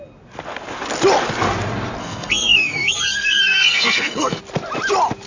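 A horse whinnies with a wavering pitch, starting about two and a half seconds in and lasting over a second, over a clatter of hooves; a second, shorter whinny comes near the end.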